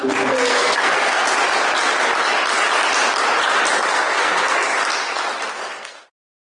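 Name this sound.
audience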